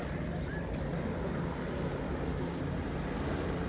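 Helicopters flying by overhead: a steady, dense rumbling drone of rotors and engines.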